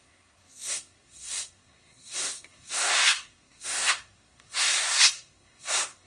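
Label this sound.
canned air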